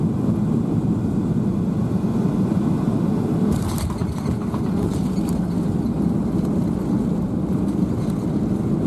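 Steady low cabin noise inside a Boeing 737-800 landing, its CFM56 engines and the airflow heard from a seat over the wing. A brief change about three and a half seconds in marks the touchdown on the runway.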